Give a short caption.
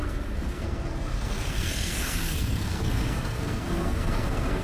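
Street traffic: motor vehicles running and passing close by.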